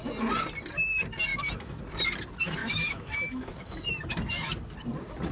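Pedal boat being pedalled: irregular squeaks and clicks from the pedal mechanism over a steady low rumble.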